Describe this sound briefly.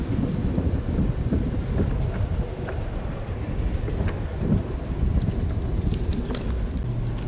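Wind buffeting the helmet-mounted microphone in a steady low rumble.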